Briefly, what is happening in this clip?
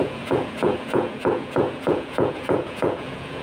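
Cleaver chopping bottle gourd (upo) into cubes on a plastic cutting board.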